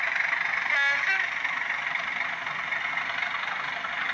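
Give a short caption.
OO gauge model freight train running past on the track: a steady rolling hiss and rumble of wheels and motor that slowly fades.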